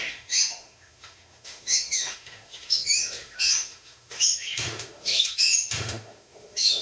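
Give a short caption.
Small birds chirping in many short, high calls, with a few low clunks of a wok and pot lid being handled on a gas stove.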